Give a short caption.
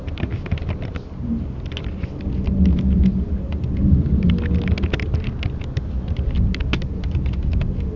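Typing on a computer keyboard: irregular keystrokes in bursts with short pauses, over a low rumble.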